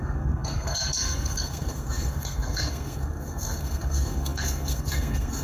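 Brass hose coupling being fitted onto the valve of a refrigerant cylinder: a few light metallic clicks and clinks, the loudest about a second in, over a low rumble.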